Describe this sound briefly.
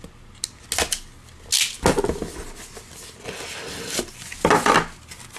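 Plastic wrapping torn and crinkled while a cardboard trading-card box is opened and handled: a long run of irregular sharp crackles and rips.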